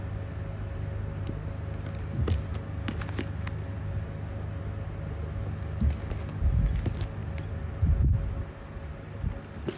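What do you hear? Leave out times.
Handling noise from boxed, plastic-wrapped lighters being picked up and moved: scattered light clicks and crinkles, with a few low bumps.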